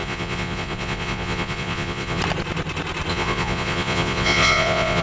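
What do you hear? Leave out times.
Kubota DC-70 Plus combine harvesters' diesel engines running steadily.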